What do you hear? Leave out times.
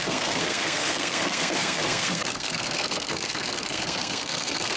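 Heavy rain mixed with hail pouring down and pelting pavement and vehicles: a dense, steady hiss with scattered fine ticks.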